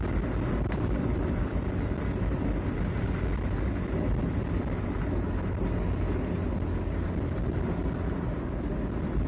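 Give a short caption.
Steady road, wind and engine noise of a vehicle driving along a paved road at speed.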